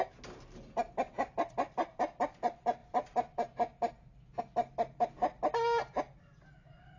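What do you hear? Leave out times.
Chickens pecking at cut dragonfruit on a plate.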